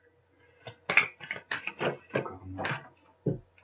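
A deck of oracle cards shuffled and handled by hand: a quick run of papery flicks and slaps lasting about two seconds, starting about a second in.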